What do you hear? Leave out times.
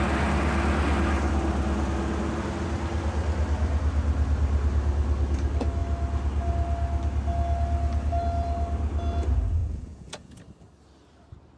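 Porsche 928's V8 engine idling steadily.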